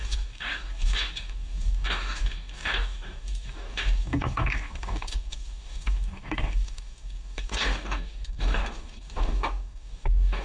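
Footsteps crunching through dry leaf litter, twigs and brush, about one step a second, over a low rumble.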